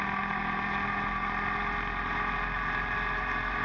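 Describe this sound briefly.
IAME Leopard 125cc two-stroke kart engine running at high revs.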